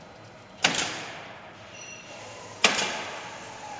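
Pneumatic nailing head on an automated wall-panel framing machine firing nails into wood framing: two sharp shots about two seconds apart, each ringing on briefly, over a steady machine hum.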